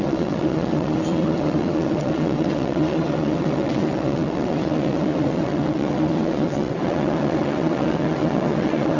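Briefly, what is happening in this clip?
Steady cabin noise inside a Boeing 767-300 in flight: the even rush of air over the fuselage and the drone of its Rolls-Royce RB211 engines, with a steady low hum.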